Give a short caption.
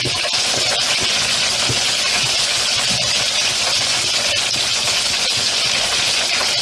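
Breaded chicken strips deep-frying in hot oil, a steady, dense sizzle and crackle.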